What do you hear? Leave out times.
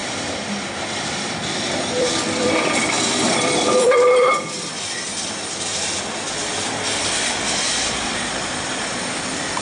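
Carris historic tram No. 559, a Remodelado streetcar, running along its street rails with a steady rumble.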